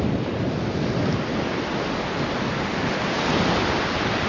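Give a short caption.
Ocean surf washing onto a beach, with wind rushing across the microphone.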